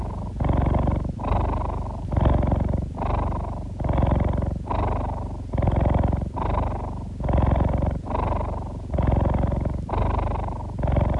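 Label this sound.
cat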